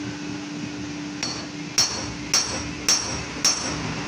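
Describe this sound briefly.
Hammer striking a metal drift held against an aluminium motorcycle cylinder head.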